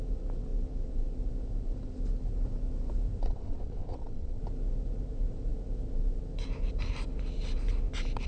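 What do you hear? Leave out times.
Land Rover Discovery 3 driving along a wet sand beach, heard from inside the cabin as a steady low rumble of engine and tyres.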